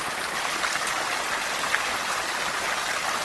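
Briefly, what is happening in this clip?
Water from a restored Victorian fountain, cast by the Sun Foundry in 1868, splashing into its stone-rimmed basin.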